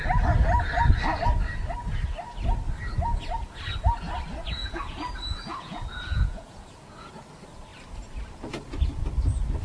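An animal calling in a quick series of short calls, about three a second, which stops about three and a half seconds in, over a low rumble.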